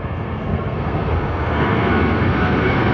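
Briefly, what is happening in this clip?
Airbus A380 on final approach passing low overhead.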